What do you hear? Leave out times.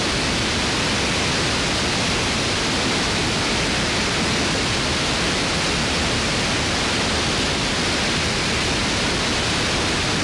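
Steady, loud rush of wind over a camera mounted on an airplane's wing in flight: an even hiss with no engine note standing out.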